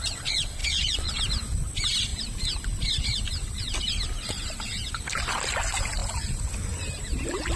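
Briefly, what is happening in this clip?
Hands splashing and sloshing in shallow, muddy river water while feeling through the mud for fish.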